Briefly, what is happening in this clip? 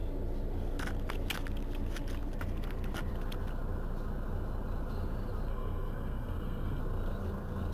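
Mercedes-Benz Citaro city bus standing with its rear-mounted engine idling steadily.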